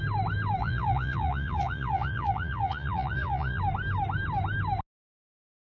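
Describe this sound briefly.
Police siren in a fast yelp.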